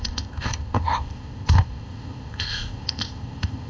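Typing on a computer keyboard: a run of short, irregular key clicks, with one much louder keystroke a little under two seconds in.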